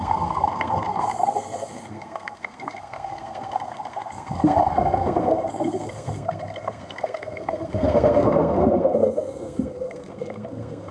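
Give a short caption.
A scuba diver breathing through a regulator underwater, recorded close by. Each breath is a short hiss on the inhale.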